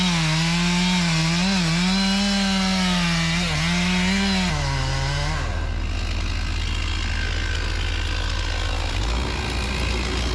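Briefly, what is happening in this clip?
Stihl MS 461 two-stroke chainsaw cutting through wood at high revs.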